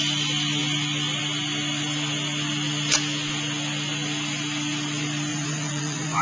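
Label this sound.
golf club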